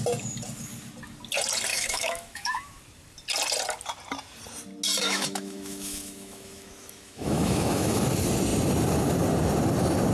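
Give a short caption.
Scattered clinks and scrapes of a metal pot on a small wood-burning camp stove.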